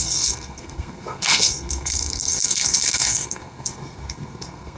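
Plastic snack-cake wrapper crinkling as a cake roll is unwrapped and handled, in irregular crackles that die away after about three and a half seconds.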